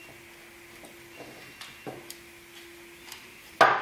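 Steel adjustable wrench used as a hammer, tapping a large plastic 3D print with short swings to knock it loose from the printer's build plate: a few faint clicks, then one sharp, ringing knock near the end.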